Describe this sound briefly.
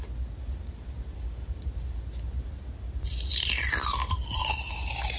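Washi tape being peeled off its roll in several long pulls.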